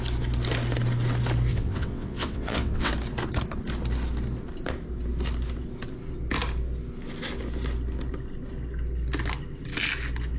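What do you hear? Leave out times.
Raw shrimp being handled on crumpled paper and dropped into plastic containers: paper crinkling with scattered light clicks and taps of shrimp and plastic.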